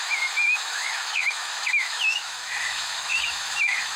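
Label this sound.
thrush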